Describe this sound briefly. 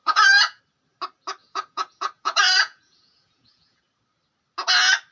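Domestic hen cackling: runs of quick clucks, each ending in a long, loud, drawn-out squawk.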